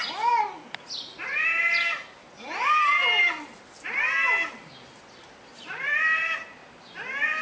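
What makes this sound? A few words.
cat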